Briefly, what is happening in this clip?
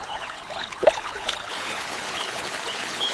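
Water splashing and trickling.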